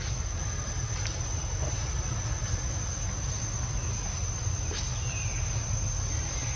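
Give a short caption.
A steady high-pitched insect drone over a constant low rumble.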